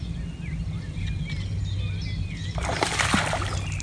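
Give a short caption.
Lakeside outdoor ambience: a steady low rumble of wind on the microphone, with small birds chirping throughout.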